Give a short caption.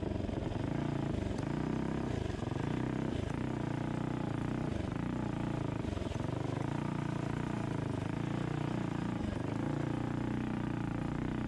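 Tillotson 225cc single-cylinder racing engine on a mini bike running under throttle on a trail, its note rising and falling with speed.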